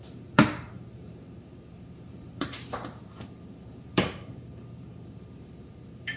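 Kitchen utensils and dishes knocking and clicking while food is served: about five short, sharp knocks, the first the loudest, over a faint steady hum.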